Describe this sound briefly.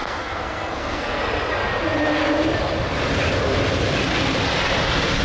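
Airbus A320neo jet engines whining as the airliner lands and rolls out on a rain-soaked runway.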